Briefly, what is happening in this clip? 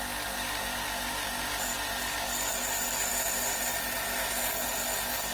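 Small electric power-tool motor running at a steady speed.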